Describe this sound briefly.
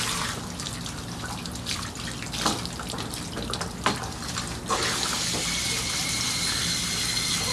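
Water sloshing and splashing as a crate of freshly cut bay laurel leaves is worked in a tub of water to wash them.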